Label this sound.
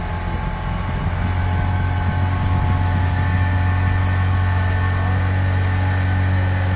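boat engine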